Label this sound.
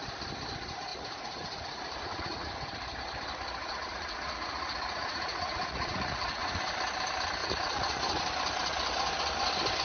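garbage truck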